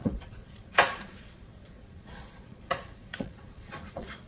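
Metal cookie scoop clicking and knocking against the mixing bowl while scooping cookie dough: a handful of short, sharp ticks, the loudest about a second in.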